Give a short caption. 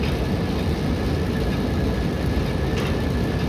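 An engine running steadily at idle: a constant low rumble with a steady high whine over it.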